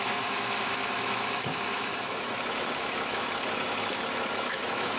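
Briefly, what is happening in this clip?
Parked ambulance's engine idling steadily, with a few sharp clicks and knocks scattered through it.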